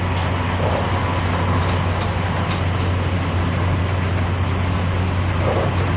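Steady running noise of a passenger train travelling at speed, heard from inside the carriage: a loud, unbroken low hum under an even rumble, with scattered faint ticks.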